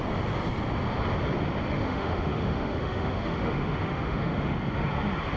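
Water and air rushing past as a rider slides fast down a waterslide flume, a steady, even rush with wind buffeting the microphone.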